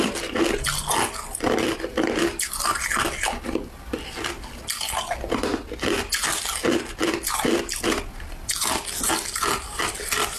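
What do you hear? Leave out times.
A person chewing and biting crushed ice.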